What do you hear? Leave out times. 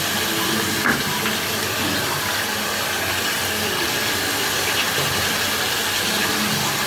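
Water running steadily from a bathroom sink tap, with a few short knocks now and then.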